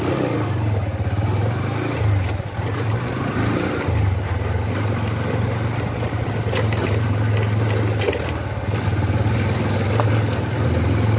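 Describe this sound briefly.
TVS Apache RTR 160 single-cylinder engine running steadily as the motorcycle rides along at low speed.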